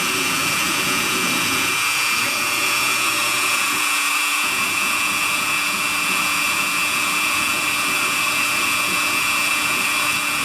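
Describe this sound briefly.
CNC router spindle running at high speed, a fine tapered bit carving a wooden relief; a steady high whine over the noise of the cut.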